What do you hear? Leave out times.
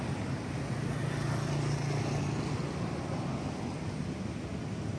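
Road traffic noise heard from a moving vehicle: a steady rumble and tyre hiss, with a few vehicles swelling past now and then.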